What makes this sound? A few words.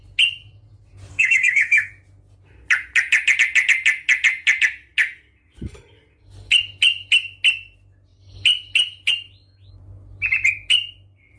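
bulbul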